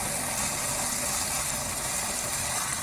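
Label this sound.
water tap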